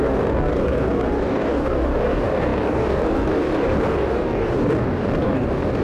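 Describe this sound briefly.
Yamaha XT600's air-cooled single-cylinder four-stroke engine running as the motorcycle rides along, mixed with a steady rush of noise.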